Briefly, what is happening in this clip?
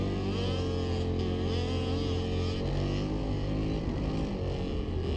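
Yamaha Grizzly 700 quad's single-cylinder four-stroke engine running under load while riding a sand track, its pitch rising and falling with the throttle.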